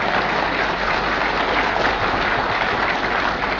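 Audience applauding, starting suddenly and going on steadily as a dense mass of clapping.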